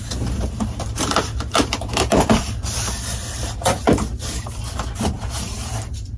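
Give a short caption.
A large cardboard shipping box being cut and opened: a knife slitting packing tape, cardboard scraping and rustling, and the flaps being handled.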